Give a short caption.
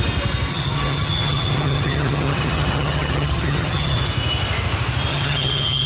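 Motorcycle ridden through road traffic: a steady low engine and road rumble. Vehicle horns honk over it.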